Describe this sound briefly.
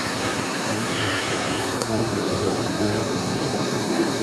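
Steady whirring drone of a fan, a hum of many even tones.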